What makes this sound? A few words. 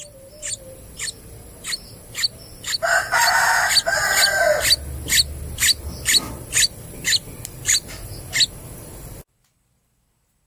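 nestling bird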